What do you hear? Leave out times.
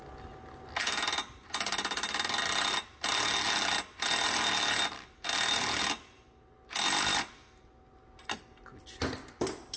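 A cordless power tool driving a socket on a long extension runs in six short bursts, with a fast hammering buzz, as it tightens a new starter's mounting bolt.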